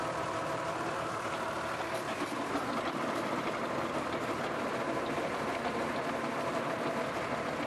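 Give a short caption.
Tractor engine running steadily while powering a rear rotary tiller that churns through weeds and soil, its pitch wavering slightly.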